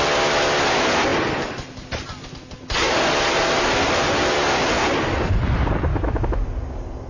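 Rocket launches: a loud rushing roar that fades, then cuts back in suddenly about three seconds in, with a deep rumble and rapid crackling near the end.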